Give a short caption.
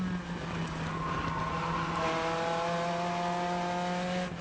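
Spec Racer Ford Gen3's four-cylinder engine at high revs, heard from the cockpit, its note climbing and falling as it is driven hard through the gears.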